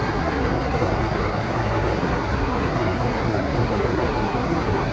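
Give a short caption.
Steady rushing of river water.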